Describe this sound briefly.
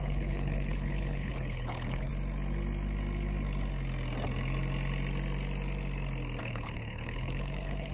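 Bobcat skid-steer loader's engine running steadily while it works a backhoe attachment. The engine note sags briefly several times as the hydraulics load it, and a faint high whine comes and goes over it.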